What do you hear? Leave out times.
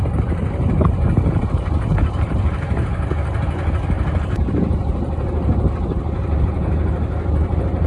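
Yamaha marine engine of a DW-24 fishing boat idling steadily, a low even rumble.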